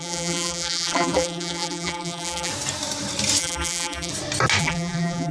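Metal ladle scraping and clinking against a metal cooking pot as cooked biryani rice is scooped out and served. Two sharp clinks come about a second in, and a louder cluster of two or three knocks near the end.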